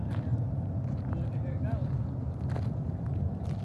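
Low, steady rumble of a distant jet airliner taking off, with a few light clicks and faint voices over it.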